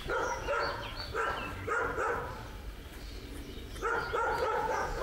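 A dog barking in three bouts of quick repeated barks, the last bout about three and a half seconds in and the longest.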